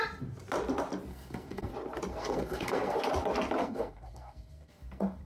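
Handling noises: a small plastic computer webcam and its cable being moved about and pulled out of a cardboard box, with irregular knocks, clatter and scraping, a short quiet gap about two-thirds of the way through, then a few single knocks.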